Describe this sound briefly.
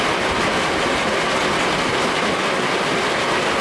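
Stone-crushing plant running: the crusher, conveyor belts and screen working rock, a loud, steady mechanical din with no breaks.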